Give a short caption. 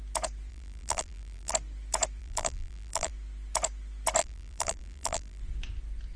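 Computer mouse clicking.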